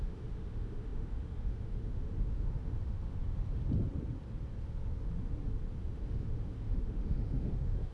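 Wind buffeting the microphone: a loud, uneven low rumble, with a faint steady hum above it.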